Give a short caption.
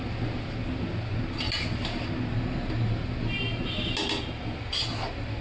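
A spatula stirring and turning chunks of bottle gourd and fish in an aluminium pan, with scattered clinks and scrapes of the spatula against the pan at uneven intervals.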